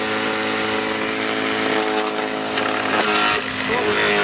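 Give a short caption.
Electric garden shredder (wood chipper) starting up and running with a steady motor hum.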